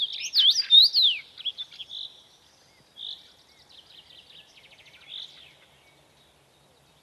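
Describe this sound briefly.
Male common rosefinch singing.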